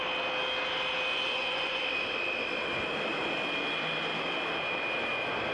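Rolls-Royce Dart turboprop engines of a taxiing Vickers Viscount running with a steady high whine over a constant rush. A lower tone in the sound fades out about two seconds in.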